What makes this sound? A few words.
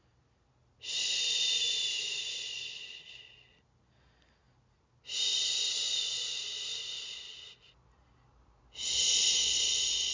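shushing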